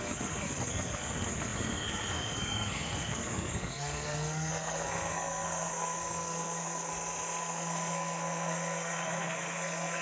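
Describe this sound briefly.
Homemade circular saw, a 775 DC motor spinning a 110 mm blade, cutting through plywood: a steady rasping cut over the motor's whine.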